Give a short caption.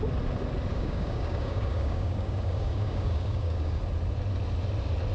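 Wind buffeting the microphone over a motorcycle engine running steadily while riding.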